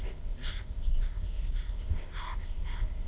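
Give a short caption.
Kitten growling in play.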